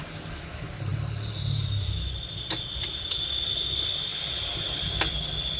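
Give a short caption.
Scattered clicks and knocks of plastic parts being handled and fitted back together on a laser printer imaging drum unit, over a steady low hum.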